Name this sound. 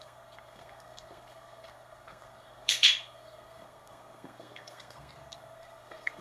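clicker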